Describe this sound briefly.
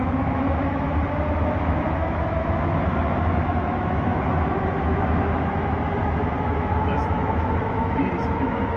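Moscow Metro train running between stations, heard from inside the car: a steady rumble and hum.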